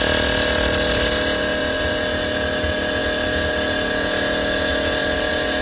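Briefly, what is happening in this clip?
Windek RCP-D23A 12 V portable tyre compressor running steadily as it inflates a car tyre, sped up fourfold.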